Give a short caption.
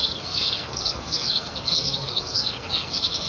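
A faint, continuous chorus of small birds chirping and singing, many short high notes overlapping with no break.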